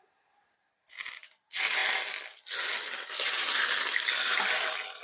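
Hot ghee poured from a frying pan onto cold yogurt sizzles loudly. It starts about a second in with a short splash, then settles into a steady hiss.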